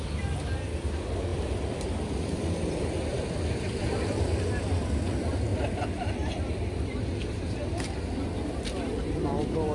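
Outdoor market ambience: a steady low rumble, with the murmur of shoppers' and vendors' voices rising now and then.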